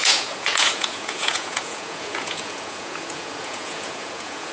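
A few sharp, light clicks in the first second, then faint scattered ticks: fingers and tweezers handling a small replacement Wi-Fi flex cable inside an opened iPad 2.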